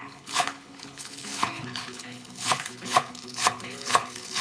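Santoku knife chopping green onions on a wooden cutting board: about eight sharp knocks of the blade hitting the board, unevenly spaced at first, then settling to roughly two a second.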